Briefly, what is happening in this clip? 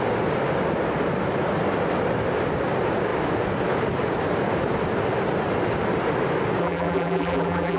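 Mountain river in high water rushing over rapids.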